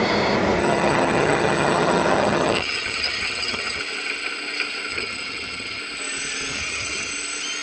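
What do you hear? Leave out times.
Small electric motors and gearboxes of RC model excavators whining at several pitches at once, the whine wavering and shifting in pitch as the machines work.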